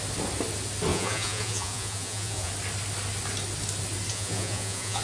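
Water scooped by hand from a jug and splashed onto a coated motorcycle exhaust pipe: scattered light splashes and drips over a steady hiss and low hum.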